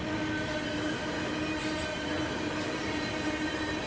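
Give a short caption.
Norfolk Southern freight train cars rolling past, with a steady pitched squeal from the wheels on the rails.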